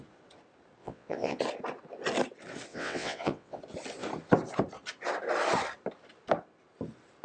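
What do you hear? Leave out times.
Cardboard box handled and opened on a wooden tabletop.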